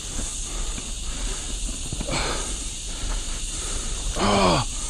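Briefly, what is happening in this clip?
A hooked bass thrashing and splashing at the creek surface.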